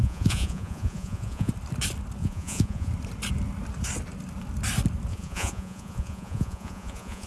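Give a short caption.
Bicycle riding along a concrete sidewalk: a steady low rumble of wind on the phone's microphone and the ride.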